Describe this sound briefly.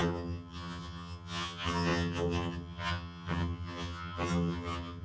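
Metal conduit pipes and other scrap clanking, clinking and rattling as they are shifted by hand inside a steel dumpster, in irregular knocks throughout.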